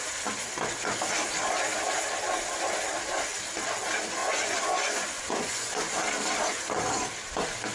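Onion, garlic, ginger and tomato masala sizzling in hot oil in a wok while it is being fried down (bhuna). A metal spoon stirs it, scraping and knocking sharply against the pan a few times, most often near the end.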